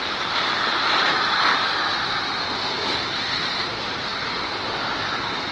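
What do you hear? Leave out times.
Long container freight train rolling past on steel wheels and rail.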